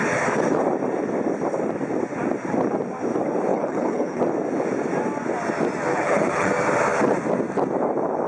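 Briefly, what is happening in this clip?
ATR 72-500's twin Pratt & Whitney PW127 turboprop engines running at taxi power.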